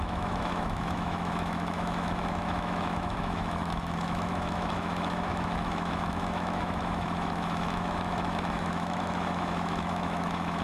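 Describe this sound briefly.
Allis-Chalmers WD45 diesel tractor's six-cylinder engine running steadily under load, pulling a rollover plow through the ground.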